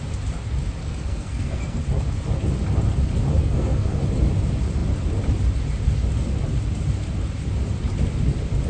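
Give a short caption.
Heavy rain with rolling thunder, picked up by a mobile phone's microphone.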